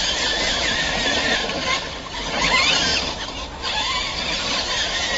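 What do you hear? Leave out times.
Radio-controlled monster trucks' electric motors and gearboxes whining, the pitch rising and falling again and again as the throttle is worked.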